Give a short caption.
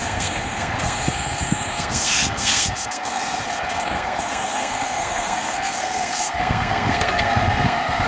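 Sandpaper pressed against a dry bamboo cup spinning on a wood lathe: a steady rubbing hiss over the running lathe, with frequent short breaks.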